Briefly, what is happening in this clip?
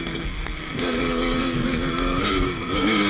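Dirt bike engine revving up and down over and over as the bike is ridden over rough trail.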